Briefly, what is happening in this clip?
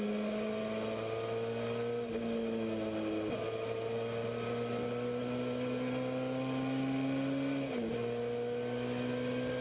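Honda CRX race car's engine at full throttle, heard onboard, its note climbing steadily through each gear and dropping sharply at the gear changes several times.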